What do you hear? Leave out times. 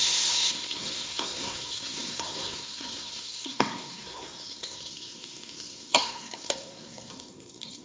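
Potato cubes sizzling in hot oil in a pressure cooker as a spatula stirs them.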